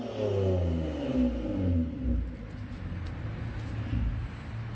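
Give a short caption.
Toyota Camry with its muffler and both resonators deleted, revved in quick repeated blips.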